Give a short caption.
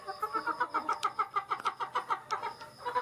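Gamefowl chickens clucking in a pen.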